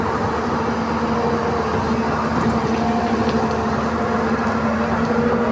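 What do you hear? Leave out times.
Hydraulic excavator's diesel engine running at a steady speed, heard from inside the operator's cab, with an even droning tone and a few faint clicks.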